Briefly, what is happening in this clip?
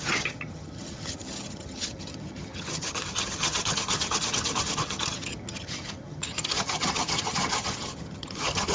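Hand work on the small metal parts of an Abu Garcia Ambassadeur 1500C baitcasting reel during maintenance.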